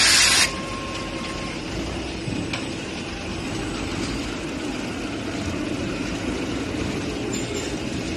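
A loud hiss of air cuts off suddenly about half a second in. It leaves the steady running noise of a particleboard production line's conveyors and handling machinery, with a low thump near the end.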